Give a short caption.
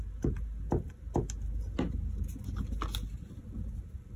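Fingers pressing and patting a glued paper strip down onto a paper envelope on a cutting mat.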